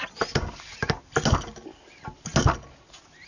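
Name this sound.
motorcycle fork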